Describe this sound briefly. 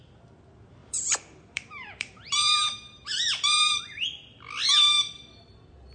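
Indian ringneck parakeets calling.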